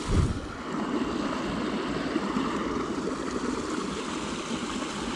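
Steady rush of flowing river water, with one brief low thump about half a second in.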